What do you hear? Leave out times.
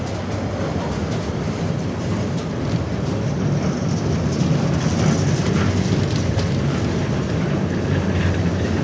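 Container flat wagons of a freight train rolling past: a steady rumble of steel wheels on the rails.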